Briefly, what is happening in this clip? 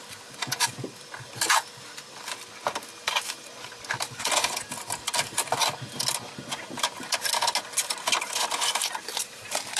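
Unpacking noises.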